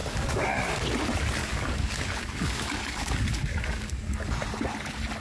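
Shallow water splashing as a bamboo polo fishing trap is slammed down about half a second in, then sloshing and small splashes as a hand gropes inside the trap for fish, over a low wind rumble on the microphone.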